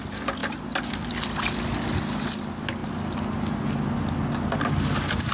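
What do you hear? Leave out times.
Homemade PVC hand dredge (gold sucker) drawing muddy water and dirt from a bucket and squirting it into a gold pan.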